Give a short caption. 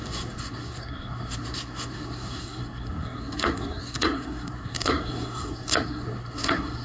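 Chef's knife chopping an onion on a thick wooden log-slice cutting board.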